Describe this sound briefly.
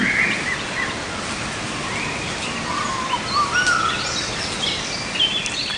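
Woodland birdsong.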